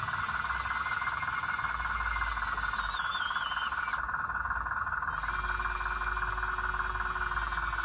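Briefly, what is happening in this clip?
Electric motors of radio-controlled construction models whining.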